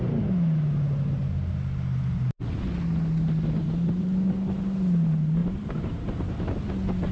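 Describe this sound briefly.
Jet boat engine running hard, its pitch rising and falling again and again as the throttle is worked through whitewater rapids, over rushing water and wind noise on the microphone.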